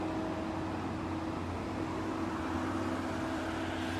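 Cat 573C feller buncher working, a steady machine drone with a few constant tones, growing a little louder and brighter near the end.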